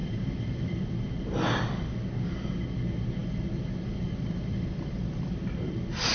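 Two short, forceful breaths out from a bodybuilder straining through his poses, one about one and a half seconds in and another about six seconds in, over a steady low hum.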